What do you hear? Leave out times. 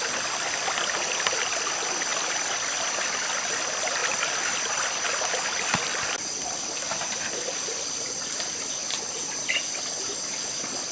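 A shallow stream trickling over rocks, under a steady high insect trill.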